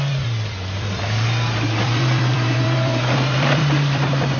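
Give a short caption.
Stock Mahindra Thar's 2.0-litre turbo-petrol engine revving hard under load while climbing a steep sandy slope.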